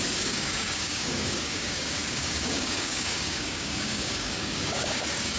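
Steady, even hiss of outdoor background noise, with no distinct separate sounds standing out.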